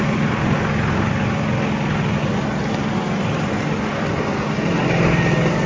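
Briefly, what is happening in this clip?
A small motorboat's engine running steadily under way, a low even drone with no change in speed.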